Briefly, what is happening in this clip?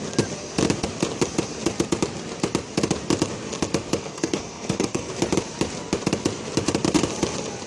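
Aerial fireworks display: a dense, continuous barrage of shell bursts and crackling reports.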